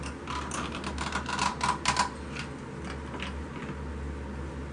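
Runs of quick sharp clicks as a toilet seat's hinge bolt is tightened down with a hand tool, the fastest run near the end, over a steady low hum.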